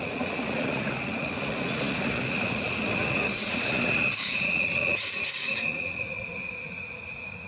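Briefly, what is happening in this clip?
NS Sprinter electric multiple unit running past on a curve. Its wheels squeal in a steady high-pitched whine, with a rapid run of clicks from the wheels over the rails.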